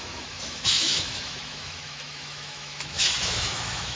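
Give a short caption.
Thermoforming vacuum packaging machine running.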